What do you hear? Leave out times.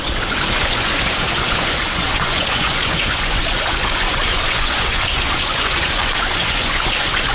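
Breaded chicken skewers deep-frying in a pot of hot oil, a steady dense sizzle full of fine crackling pops.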